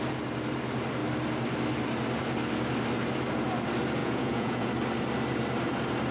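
Over-the-row olive harvester running: a steady engine drone under a broad mechanical rush, a little louder from about three and a half seconds in.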